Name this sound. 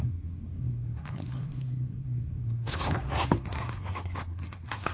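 paper pages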